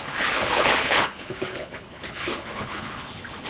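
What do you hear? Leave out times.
A paper towel being pulled off a roll, torn off and rustled in the hands, in several crackling bursts.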